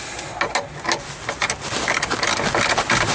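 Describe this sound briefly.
A wrench clinking and ticking against a car battery's positive terminal clamp and bolt as the clamp is tightened onto the battery post.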